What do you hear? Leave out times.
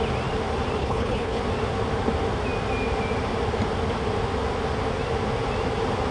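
Steady buzzing hum of a mass of honeybees around an open hive, just after a three-pound package colony has been shaken in and the bees are in the air.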